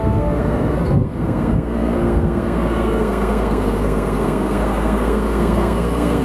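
SUV engine running as the vehicle climbs a steep, rough hill road, with steady road and wind noise on an outside-mounted microphone.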